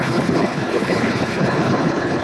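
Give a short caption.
Train running on the rails: a loud, steady rolling noise of wheels on track, with a few faint steady tones over it.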